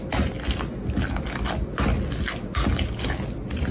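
Wire potato masher pressing boiled potatoes in a stainless steel pot: soft squishing with a few sharp clinks of the masher striking the pot, three of them louder than the rest.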